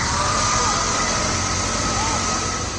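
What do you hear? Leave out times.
Outdoor ambience.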